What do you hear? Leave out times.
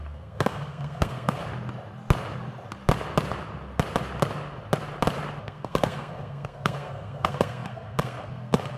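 Consumer aerial fireworks going off in a rapid barrage.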